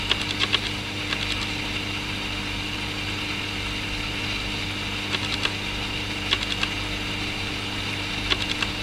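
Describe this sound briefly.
Steady hum and hiss of aquarium equipment running.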